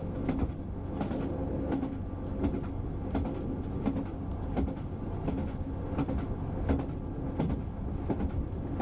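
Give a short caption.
Diesel passenger train heard from inside the carriage: steady engine and running hum with rapid clicks from the wheels on the rails.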